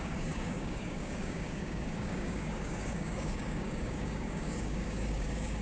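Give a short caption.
Steady road and engine noise of a car driving along a city street, heard from inside the car.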